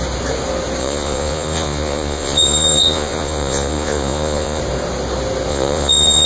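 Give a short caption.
Elevator door-nudging warning from a modernized 1974 Dover traction elevator.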